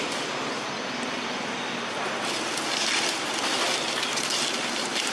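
Outdoor ambience: a steady hiss with light rustling and a few sharp clicks, the loudest a little before the end.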